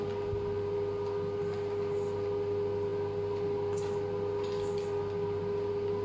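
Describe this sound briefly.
Steady machine hum holding one tone throughout, with a few light scrapes and taps of a spatula against a stainless steel bowl as ganache is scooped into a piping bag.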